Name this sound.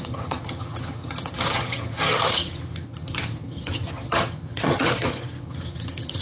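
plastic wrapper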